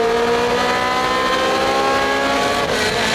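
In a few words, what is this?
race car engine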